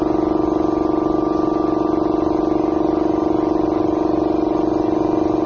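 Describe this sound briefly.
Air compressor running steadily, a low hum with a fast, even pulse, powering a paint spray gun that hisses as it sprays.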